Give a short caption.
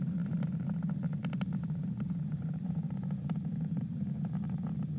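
Falcon 9 first stage's nine Merlin 1D engines during ascent, heard as a steady low rumble with scattered faint crackles.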